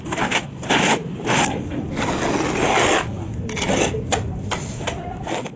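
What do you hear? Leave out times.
A steel trowel scraping through cement mortar in a quick run of short, rasping strokes as the mortar bed is spread and combed into ridges.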